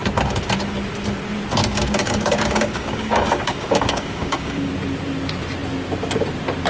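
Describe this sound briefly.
Ratchet strap being cranked tight by hand: irregular clicks and rattles from the ratchet buckle in small clusters, pulling the roof down onto the camper walls. A faint steady hum runs underneath.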